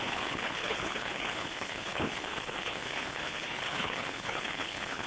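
Steady static hiss from a home security camera's microphone, with a few faint short sounds over it.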